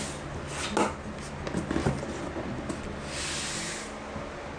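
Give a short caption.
Locking luxury vinyl floor tiles being pressed and snapped into place by hand.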